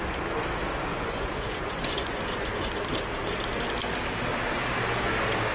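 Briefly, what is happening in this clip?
A few small, sharp metal clicks and scrapes as a thin steel punch works against the lock of an antique hammer shotgun.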